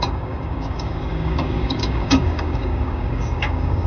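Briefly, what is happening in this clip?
Light metallic knocks and clicks of a new brass radiator being lowered and fitted into a Morris Minor's engine bay, knocking against the front panel.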